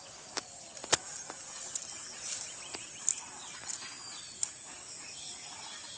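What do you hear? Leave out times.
Chickens clucking now and then over a steady high hiss, with a few sharp clicks.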